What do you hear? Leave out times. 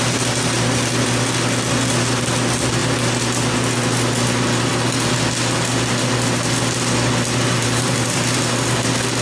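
DC stick-welding arc from a 1/8-inch E7014 electrode at 90 amps, crackling steadily like frying bacon: the sound of a good, stable weld.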